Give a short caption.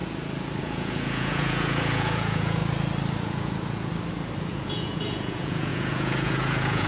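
Motor vehicles passing on a road.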